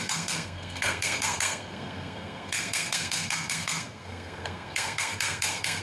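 Quick runs of light metallic taps from a hand tool striking the South Bend Heavy 10's cast-iron spindle bearing cap, about five taps a second in four short bursts, to work the cap loose off its locating pins.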